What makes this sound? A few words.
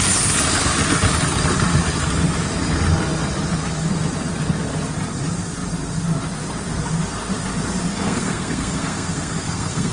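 model train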